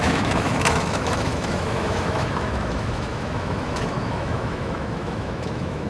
West Loop Gate, Chicago, IL, USA - Nearing Union Station, Chicago (Urban ambiance)
Simple recording of downtown ambiance near Chicago's Union Station. Just me with a Tascam DR-07 set up on a concrete ledge, peering out towards cabs and bikers racing down one of the city's busier avenues. Used a wind screen and low cut filter, was around 9 AM in the middle of July morning commute. You can also hear people walking past and pulling luggage on rollers and little bits of their conversations.